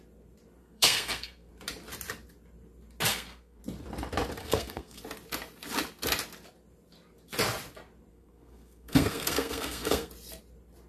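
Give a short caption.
Irregular clatter and rustle of small items being taken out of a cluttered kitchen drawer by hand.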